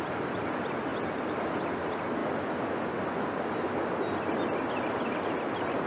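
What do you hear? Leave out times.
Steady outdoor rumble that grows slightly louder.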